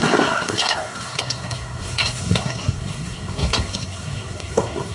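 Hands plucking feathers from whole chickens in a metal basin: rustling and scraping, with scattered sharp clicks and knocks against the basin.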